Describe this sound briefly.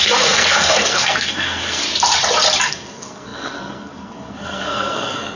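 Water running from a tap and splashing at a bathroom basin as a face is wetted with the hands.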